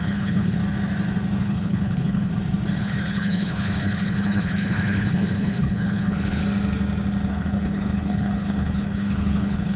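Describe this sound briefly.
Small benchtop metal lathe running with a steady motor hum as it spins a cast metal pawn in its chuck.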